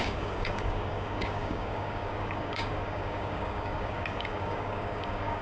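A few separate faint clicks of buttons being pressed on a DSLR camera, the loudest about two and a half seconds in, over a faint steady hum.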